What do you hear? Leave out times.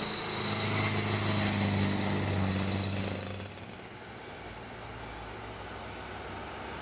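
Heavy buses and trucks running past one after another, their diesel engines pulling with a high steady whine over the engine that sounds like an aircraft.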